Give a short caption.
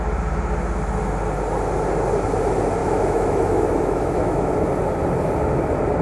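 Light-rail (Stadtbahn) car running through a tunnel, heard from inside the car: a steady rumble of wheels on rail and running gear that swells and eases a few times.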